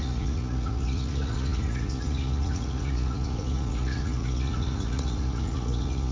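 Small aquarium filter running: a faint steady hum with light water dripping and trickling.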